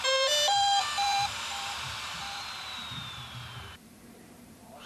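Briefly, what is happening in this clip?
DJI Mavic Air 2 booting on the pre-update firmware.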